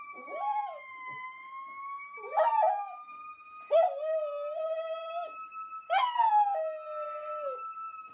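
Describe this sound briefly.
A small pet dog howling along to a siren playing on the television.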